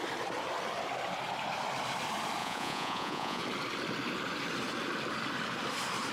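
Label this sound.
stream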